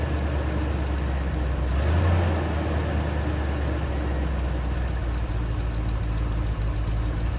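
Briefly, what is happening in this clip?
The 1977 Corvette's L82 350 small-block V8 idling steadily.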